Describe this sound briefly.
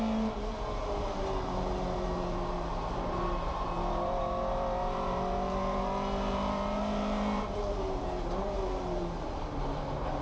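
Race car engine running hard. Its pitch climbs slowly through each gear and drops sharply at the gear changes, several times over the half-minute.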